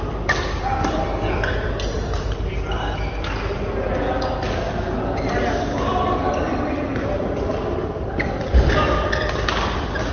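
Badminton rackets striking a shuttlecock in an indoor hall: a few sharp, separate clicks, with a heavier thump near the end. Voices from other players carry through the hall.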